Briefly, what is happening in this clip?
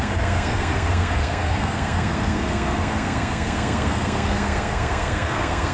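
Steady rumble of nearby road traffic, cars and trucks driving by, with a low engine hum that comes and goes.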